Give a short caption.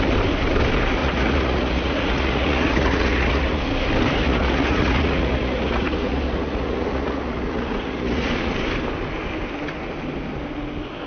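Steady rush of wind on the microphone with the rumble and rattle of a mountain bike riding a dirt trail, and a few sharp knocks as it goes over bumps.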